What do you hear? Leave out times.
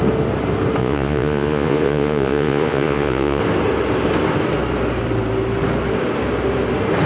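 Diesel engines of a dirt-laden dump truck and an excavator running hard under load while the stuck truck is worked free.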